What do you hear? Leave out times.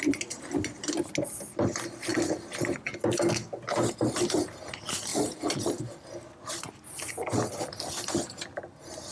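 Elevating mechanism of a 7.5 cm le.IG 18 infantry gun being hand-cranked.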